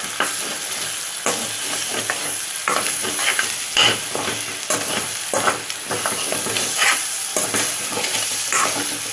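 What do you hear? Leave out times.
Egg and onion fry sizzling in a stainless steel pan while a metal spoon stirs and scrapes through it, with frequent sharp clicks of spoon against pan over a steady hiss.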